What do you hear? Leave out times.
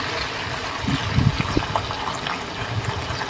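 A 25-metre road train, a Volvo tractor unit with two refrigerated trailers, reversing slowly: a steady hum and hiss of engine and machinery with several held tones.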